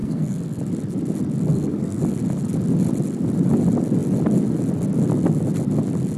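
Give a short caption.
Steady low rush of wind on the microphone mixed with the rolling tyre noise of a Brompton folding bicycle on asphalt, with a few faint clicks.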